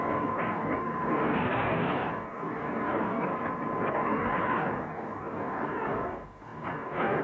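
Wet concrete being tipped from a skip into the tower's slipform mould, a rough rushing noise with a steady high whine through it. Near the end it breaks up into separate surges.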